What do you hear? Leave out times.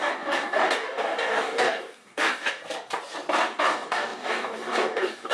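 A boxer puppy batting and shoving a cereal bowl across a hard kitchen floor: rapid knocks, clatters and scrapes of the bowl.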